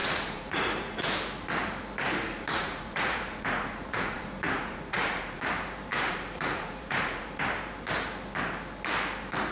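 Footsteps of hard-soled leather dress shoes on a bare stage floor, an even walking pace of about two steps a second, each heel strike clicking and ringing out briefly in the large room.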